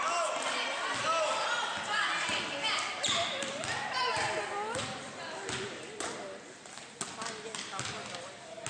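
A basketball being dribbled on an indoor gym floor, its bounces coming mostly in the second half and echoing in the hall, under overlapping voices of players and spectators calling out, loudest in the first half.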